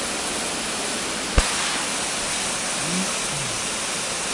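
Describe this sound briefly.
Heavy rain, with hail, pouring steadily on the metal roof and walls of a building, a dense even hiss.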